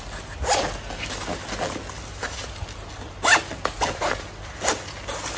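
Fabric backpack being handled: short, irregular rustles and scrapes as its flap, straps and buckle are worked. The loudest scrape comes a little under three and a half seconds in.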